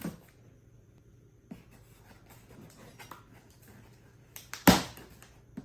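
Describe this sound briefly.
Cardboard shipping box being opened and handled on a wooden table: scattered knocks and scrapes with a few sharp thumps, a short quiet spell.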